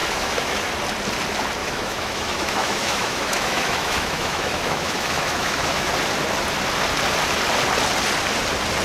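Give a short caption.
Outboard motors of a center-console fishing boat running steadily as it passes at speed, over the rush of its wake and wind.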